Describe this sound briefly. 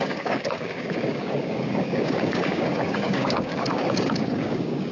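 Mountain bike rolling fast down a dry, rocky dirt trail: tyres crunching over dirt and loose stones and the bike rattling, with scattered sharp knocks and steady wind noise on the microphone.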